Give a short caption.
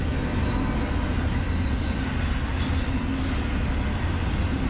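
BNSF double-stack container freight train passing close by: a steady rumble of the wheels on the rails.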